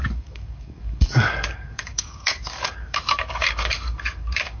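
A run of light, irregular metallic clicks and taps, more of them in the second half, as a magnetic pickup tool works a small steel injector hold-down clamp loose inside a BMW N43 engine bay.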